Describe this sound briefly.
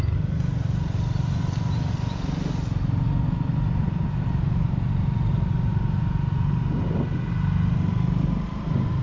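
Motorcycles riding along at a steady cruise, their engines running under a heavy, steady low rumble of wind on a moving microphone.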